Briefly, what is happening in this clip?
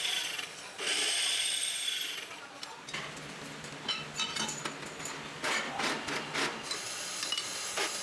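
Drill press boring bolt holes through a cast brake disc.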